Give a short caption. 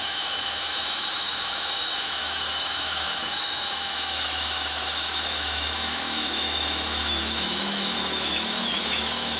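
Cordless battery drill running under load as an 11.5 mm Dormer A002 high-speed-steel bit bores into a thick steel section without a pilot hole. A steady motor whine and cutting noise.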